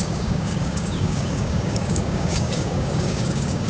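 Steady low outdoor rumble, with faint short chirps and light crackles scattered above it.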